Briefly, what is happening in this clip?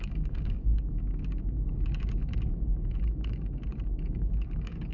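A car driving along a narrow, rough country lane, heard from inside the cabin: a steady low rumble of engine and tyres, with the engine note drifting up and down as the speed changes and frequent small ticks and rattles over the road surface.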